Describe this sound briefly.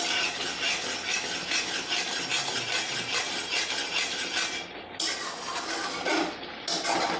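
Metal spatula stirring and scraping thick, grainy reduced milk around a steel kadai, in irregular strokes of metal on metal. The milk is nearly thick enough to set as kalakand.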